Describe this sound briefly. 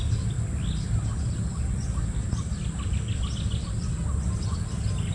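Small birds chirping, many short calls throughout, over a steady low rumble.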